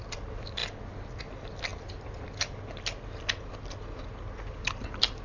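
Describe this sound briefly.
A person chewing and crunching a mouthful of rice and crisp fried fish eaten by hand, close to the microphone, with many sharp crunchy clicks and mouth smacks.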